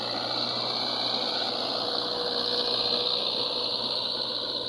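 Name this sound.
tractor engine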